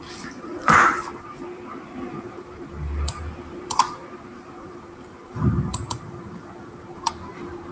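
Computer mouse clicks and small knocks at a desk: a louder knock about half a second in, a soft thud near the middle, and several sharp single clicks, some in quick pairs. A faint steady hum runs underneath.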